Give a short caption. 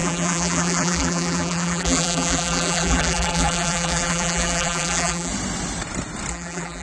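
Diesel farm tractor engines running hard under heavy load, straining to pull a brick-laden trolley that they fail to move. The sound changes abruptly a few times.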